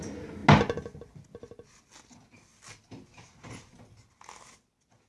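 Toilet paper roll being handled and unrolled: a sharp knock about half a second in, then a quick run of crackles and scattered light rustles of paper.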